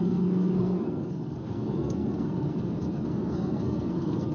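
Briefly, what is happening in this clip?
Truck's diesel engine running as it drives, over steady road noise.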